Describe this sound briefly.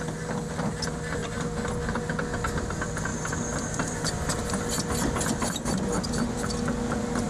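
Sumitomo SH210 hydraulic excavator's diesel engine running steadily.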